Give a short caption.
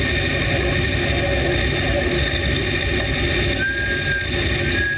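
Dirt late model race car's V8 engine running steadily at low revs, heard from inside the cockpit.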